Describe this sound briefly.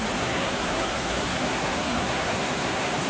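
River white water rushing over rapids and small falls between rocks.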